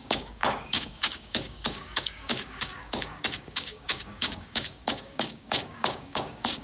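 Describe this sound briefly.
Stone pestle pounding red chilies, garlic and salt in a stone mortar.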